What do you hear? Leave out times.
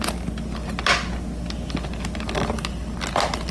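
Stiff clear plastic toy packaging crackling and crinkling as it is handled and cut with scissors, in a few separate sharp crackles with quiet stretches between.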